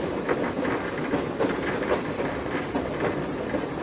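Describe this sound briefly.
A small 1920 steam switcher locomotive rolling along the track, heard from its front pilot.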